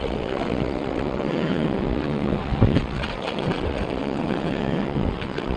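Wind buffeting the microphone over small waves washing up on the beach, with one louder buffet about two and a half seconds in.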